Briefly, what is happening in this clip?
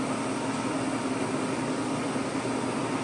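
Horizontal boring mill running steadily on a finish pass: the boring bar turns at a little over 300 RPM and cuts five thousandths a side out of a welded-up steel bore in a Caterpillar 950 Z-link. The machine noise is even, with no breaks or changes.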